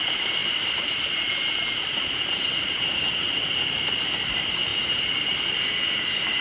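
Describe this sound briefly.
Steady, unbroken high buzz of an insect chorus, holding one pitch throughout.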